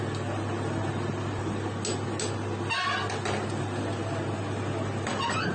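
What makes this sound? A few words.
lathe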